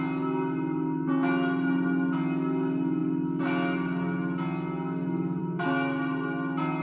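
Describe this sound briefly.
Church bells swinging in the tower, ringing a festive peal (doppio).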